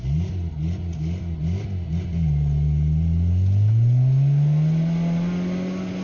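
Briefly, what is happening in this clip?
Suzuki 4x4's engine revving up and down in quick pulses as it works through mud.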